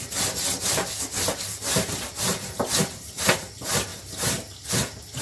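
Burdock root being scrubbed with a metal scrubbing pad: a rasping rub in rhythmic back-and-forth strokes, about two to three a second.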